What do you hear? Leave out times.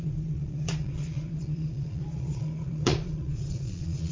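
A few light clicks and taps.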